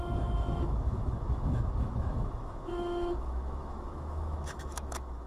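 Car horn sounding twice, a honk of about a second and then a shorter one, over the low rumble of the car driving. A few sharp clicks near the end.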